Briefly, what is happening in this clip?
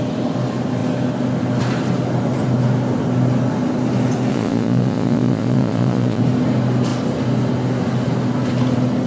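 Steady low mechanical hum from a supermarket refrigerated display case's cooling fans and compressor, with a few faint ticks.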